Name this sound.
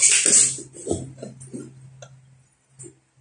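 rooster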